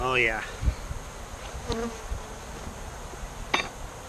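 Saskatraz honeybees buzzing around an open hive, with a bee passing close by about two seconds in. One sharp click comes near the end.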